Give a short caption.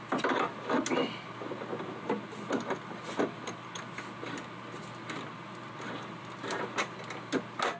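Scattered metal clicks, clinks and knocks of a wood lathe being re-rigged by hand: the drive spur and tailstock centre are taken off, a four-jaw chuck is fitted and the wooden blank is clamped in its jaws. A steady low hum runs underneath.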